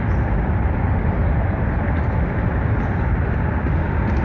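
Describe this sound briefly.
Steady low rumble of road traffic on the elevated roadway overhead, with faint tones of passing vehicles drifting up and down in pitch.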